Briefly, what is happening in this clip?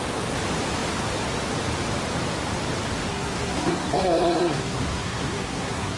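Steady rushing of whitewater from a waterfall and river rapids pouring over boulders.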